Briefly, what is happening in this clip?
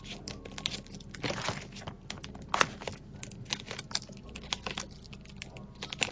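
Irregular soft crinkling and light clicks of plastic-sleeved photocards being slid out of binder pocket pages and stacked in the hand.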